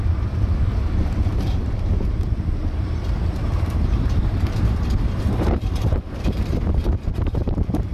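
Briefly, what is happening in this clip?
Wind buffeting the microphone and road rumble from a moving open-sided sightseeing cart: a steady, loud low rumble with a hiss of passing air.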